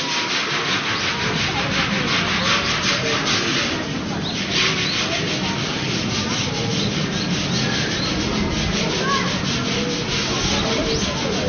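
Indian crested porcupine rattling its hollow tail quills in a threat display: a fast, even, dry rattle that keeps going.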